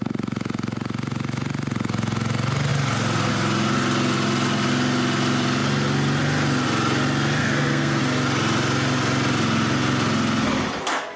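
Kawasaki KLX300R's single-cylinder four-stroke engine running steadily through its stock muffler, pretty loud in the hallway. It cuts off about half a second before the end.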